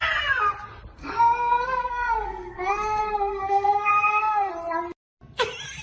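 A pet animal vocalizing: a short cry that falls in pitch, then one long, wavering drawn-out call of about four seconds that stops abruptly.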